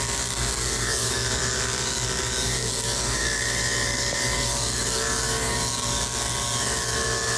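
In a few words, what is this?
hair clippers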